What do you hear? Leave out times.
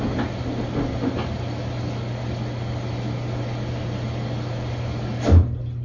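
Maytag washing machine running: a steady motor hum under a busy wash noise full of irregular knocks and clicks.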